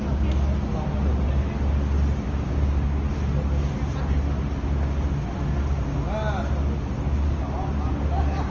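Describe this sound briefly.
A steady low mechanical hum, with faint scattered voices of people nearby and a few brief clatters.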